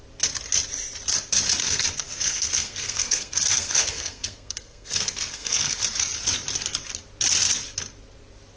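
A pile of old SIMM memory modules, small circuit boards, clattering and clicking against each other as hands rummage through them: a light, irregular run of clicks, with a louder cluster near the end.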